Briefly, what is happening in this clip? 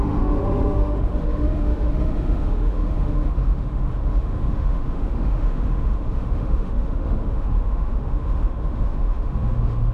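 Corvette V8 heard from inside the cabin at track speed, pulling hard with its pitch climbing.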